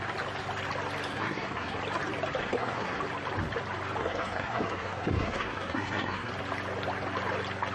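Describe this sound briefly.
Creek water running steadily over rocks at the mouth of a culvert pipe, the creek running high after a flood.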